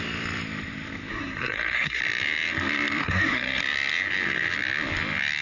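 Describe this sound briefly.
Motocross bike engines racing, heard from a camera on one of the bikes: the near engine revs up and falls back again and again through gear changes.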